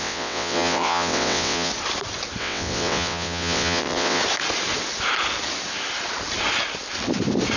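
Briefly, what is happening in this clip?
Skis hissing through soft powder snow in a run of turns, the hiss swelling with each turn at irregular intervals, with wind buffeting the microphone.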